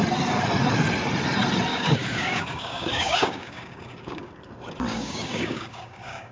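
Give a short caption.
Radio-controlled monster truck running on a dirt track.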